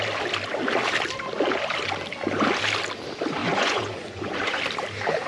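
Shallow stream water splashing and sloshing irregularly.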